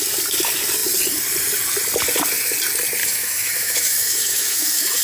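Cold water running softly from a kitchen tap onto raw chicken pieces in a stainless steel pot as they are rinsed by hand.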